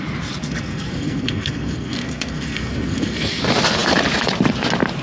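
Nylon fabric rustling and scattered small plastic clicks as the blue valve of a sleeping pad is handled and twisted, the clicks coming faster near the end.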